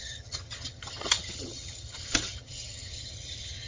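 A long strip of clear plastic PET tape handled in the hands, rustling with a few sharp crinkles, the loudest a bit over two seconds in.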